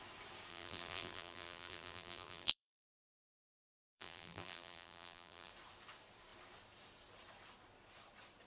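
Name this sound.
frying pan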